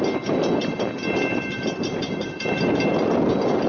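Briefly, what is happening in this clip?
Horn of an approaching Florida East Coast Railway freight locomotive, sounded in long chord blasts.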